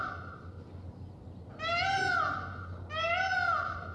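Indian peacock calling: calls about a second long that rise and then fall in pitch. One trails off at the start, and two more follow close together in the second half.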